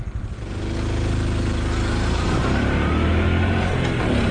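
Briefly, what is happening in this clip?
Honda Super Cub C125's single-cylinder engine and exhaust running on the move, over wind noise on the microphone.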